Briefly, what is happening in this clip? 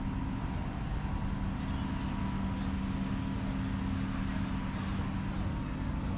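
Steady downtown street traffic: a low, even engine hum from vehicles idling and running on wet, snowy roads.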